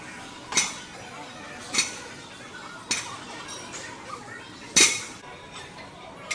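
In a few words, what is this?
weight plates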